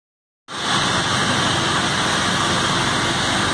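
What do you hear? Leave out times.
Industrial boiler running.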